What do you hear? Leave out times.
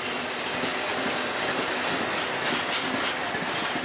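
Container freight train behind an EF81 electric locomotive passing close by.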